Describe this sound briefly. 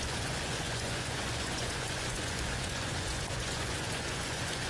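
Steady rain falling under a tree.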